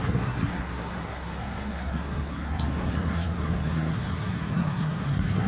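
Airbus A320 jet engines at takeoff thrust during the takeoff roll: a steady, distant drone that slowly grows louder as the jet comes closer.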